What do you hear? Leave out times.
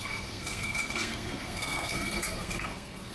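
Wire shopping trolley rattling and clinking as it is pushed along, the groceries inside jostling.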